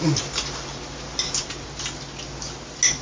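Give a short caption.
Metal chopsticks and spoons clinking and scraping against plates and bowls, a string of irregular sharp clicks over a low steady hum.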